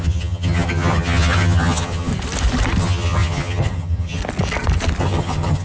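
Mountain bike rolling over a stony trail: tyres crunching on gravel and stones, with irregular clicks and crackles.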